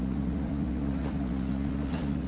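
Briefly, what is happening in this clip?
Outboard motor of a coaching launch running steadily as it keeps pace alongside a rowing eight.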